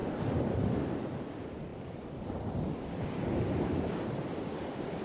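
Ocean surf: waves washing in as a steady rush that swells twice.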